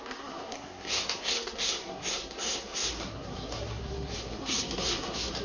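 Hands rubbing through a dog's long, thick coat, making faint swishing strokes about two or three a second, working dry shampoo into the fur.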